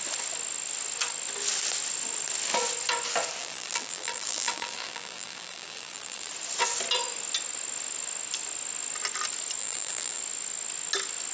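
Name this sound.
mounting bracket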